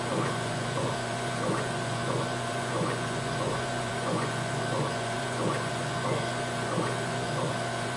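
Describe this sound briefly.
Laser cutter raster-engraving an image into wood: the laser head's carriage shuttles back and forth in a fast, even repeating rhythm over a steady machine hum.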